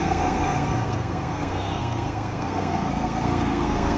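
Motorcycle engine running at low speed in city traffic, heard from the rider's seat, with the revs and loudness rising slightly near the end as the bike picks up speed.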